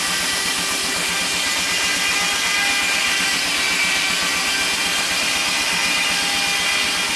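Steam-powered circular sawmill blade sawing through a log on the carriage, a steady sawing noise.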